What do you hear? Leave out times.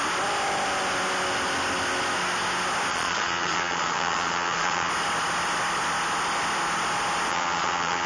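Racing motorcycle at speed, recorded onboard: its engine note rises and falls with the revs under heavy wind rush on the microphone.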